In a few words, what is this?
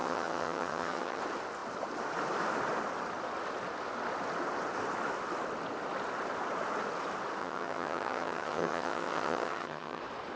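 lake waves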